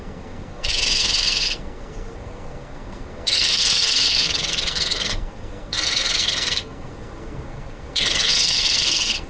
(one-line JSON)
{"title": "Tangará, Rio Acima - MG, 34300-000, Brasil - Baby pionus (parrots) screaming", "date": "2021-02-17 13:59:00", "description": "2 baby pionus (parrots) screaming on the roof in the interior of Minas Gerais, Brazil.\nTwin sound: neighing horse\nRecorded by a MS Setup Schoeps CCM41+CCM8\nin a Cinela Windscreen Pianissimo\non a MixPre-6 – Sound Devices Recorder", "latitude": "-20.11", "longitude": "-43.73", "altitude": "1086", "timezone": "America/Sao_Paulo"}